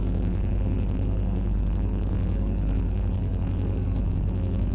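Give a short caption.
FPV racing quadcopter's motors heard as a steady, loud hum made of several fixed low tones, with a high whine that wavers slightly in pitch.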